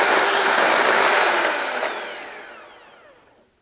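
Electric hand mixer whipping heavy cream in a stainless steel bowl, its motor running steadily, then switched off about one and a half seconds in, its whine falling in pitch as the motor winds down to silence. The cream has reached stiff peaks.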